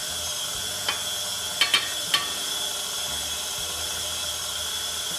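KitchenAid stand mixer running steadily, its motor giving a constant hum with a steady high tone as the beater turns in the steel bowl. A few sharp clicks sound between about a half and two seconds in.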